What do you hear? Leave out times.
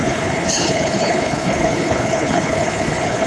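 CNC gantry cutting machine at work over steel plate: a steady hiss with a constant whine underneath. A few short metallic clicks break in.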